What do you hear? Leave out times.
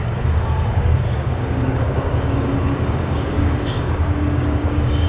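Road traffic with a steady low rumble of engines and tyres.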